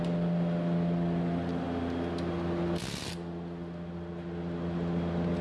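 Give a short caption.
A steady low machine hum runs throughout.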